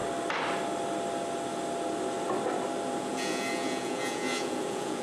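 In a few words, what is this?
jointer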